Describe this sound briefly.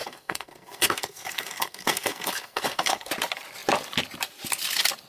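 Toy packaging being taken apart by hand: cardboard box and insert handled, plastic wrap and clear tape crinkling and tearing, and twist ties pulled loose, as a steady run of irregular rustles and small clicks.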